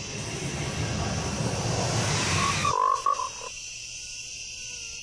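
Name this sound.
frog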